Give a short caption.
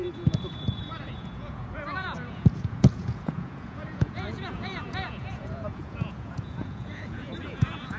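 Soccer ball being kicked: scattered sharp thuds.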